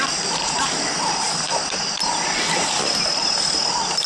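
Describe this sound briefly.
Insects chirring steadily in a high pitch.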